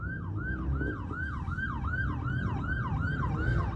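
Police car siren in a fast yelp, its pitch sweeping up and down about three times a second, over a low rumble of car engines.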